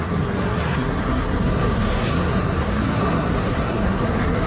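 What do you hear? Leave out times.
A sport-fishing boat's engine running steadily.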